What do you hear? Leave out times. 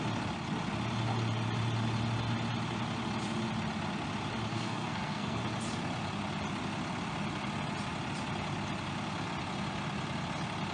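International MaxxForce DT 7.6-litre inline-six turbo diesel idling steadily.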